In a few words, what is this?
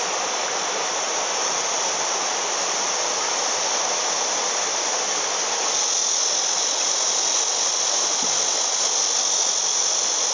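water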